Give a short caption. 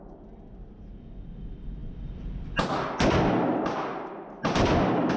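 AR-15 rifle shots echoing in an indoor range.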